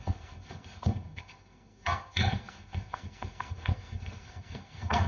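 Wooden rolling pin rolling out paratha dough on a round wooden board: a low rubbing rumble with irregular wooden knocks as the pin is pushed back and forth, pausing briefly about two seconds in.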